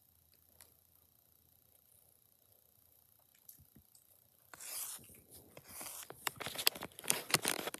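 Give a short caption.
A person eating fast food fries and chicken nuggets close to the microphone: bursts of chewing, crunching and scraping, with a few sharp clicks and stretches of near quiet between.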